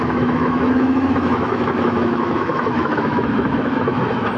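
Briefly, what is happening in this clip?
Caterpillar D6R XL bulldozer's diesel engine running hard while the dozer works earth.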